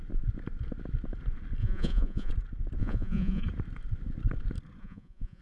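Mountain bike jolting over a rough dirt trail: a dense, irregular run of knocks and rattles from the bike, with wind noise on the microphone. It gets quieter near the end.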